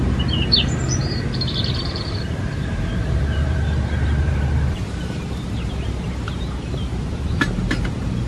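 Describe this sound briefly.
Outdoor ambience: a steady low rumble.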